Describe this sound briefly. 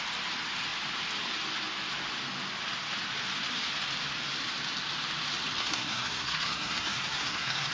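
H0-scale model train hauling passenger coaches along sectional track: a steady rushing rattle of the wheels on the rails over a low motor hum.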